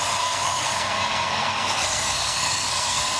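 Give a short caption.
Ken Onion electric belt knife sharpener running with a steady motor whine. A blade is drawn across the abrasive belt at the 17.5-degree setting in about five strokes, each a loud grinding hiss, with short pauses between them.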